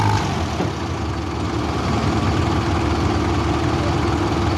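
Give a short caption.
Engines of a crawler bulldozer and the pulling trucks running steadily under load as the stuck dozer is winched out of a mudhole.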